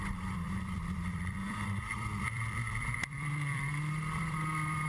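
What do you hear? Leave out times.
Rotax Max Junior 125cc two-stroke kart engine heard onboard at racing speed, its pitch climbing on the straights and dropping as it slows for each corner, over and over. Engines of the karts just ahead run alongside it.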